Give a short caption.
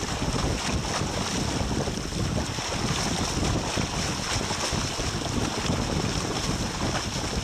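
Wind buffeting the microphone and water rushing along the hull of a small trimaran sailing at about nine knots.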